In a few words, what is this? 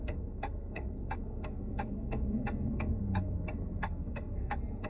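turn signal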